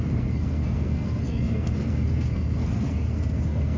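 Steady rumble and hiss inside a passenger train running at high speed, with a few faint ticks over it.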